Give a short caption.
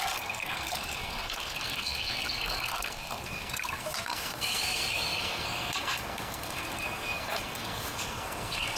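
Wood campfire crackling with scattered sharp pops.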